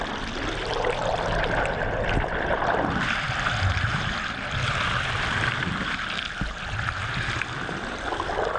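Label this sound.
water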